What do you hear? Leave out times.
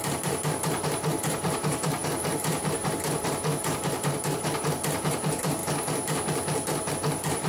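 CNY portable computerised embroidery machine stitching steadily, its needle mechanism running in a fast, even rhythm.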